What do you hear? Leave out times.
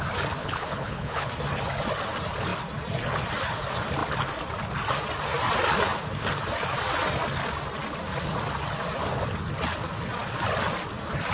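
Wind buffeting the microphone over harbour water: a steady rush with a low rumble and frequent short gusts, the whole soundtrack sped up nearly threefold.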